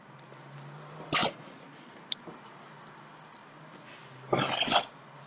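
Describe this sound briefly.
Computer mouse clicking: scattered single sharp clicks.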